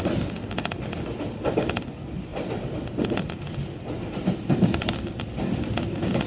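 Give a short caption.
Train running along the track as heard from inside the car: a low rumble with the clickety-clack of wheels over rail joints. The sound grows steadily louder and the clicks come more often as the train picks up speed.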